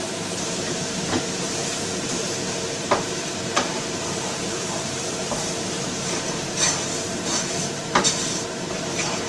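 Wooden spatula stirring and scraping a thick sour-cream-and-flour roux in a frying pan, with a few sharp knocks against the pan and scraping swishes now and then. A steady low hum runs behind it.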